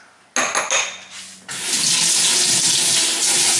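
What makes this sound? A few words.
spoon, tap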